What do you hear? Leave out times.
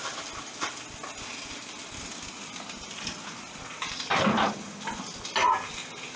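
Kitchenware clattering.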